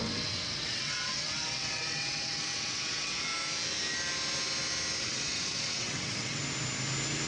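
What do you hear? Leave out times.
Angle grinder with a thin cut-off disc cutting through stainless steel sheet.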